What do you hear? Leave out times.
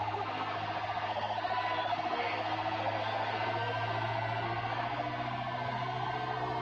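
Outboard motor running steadily at speed, a continuous high whine with a low hum under it.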